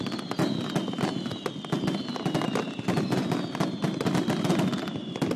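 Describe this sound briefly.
Set-piece fireworks firing continuously.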